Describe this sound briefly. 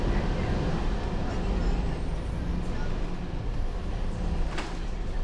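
Cabin ride noise of a 2003 Gillig Phantom transit bus under way: steady engine and road rumble with a constant hum.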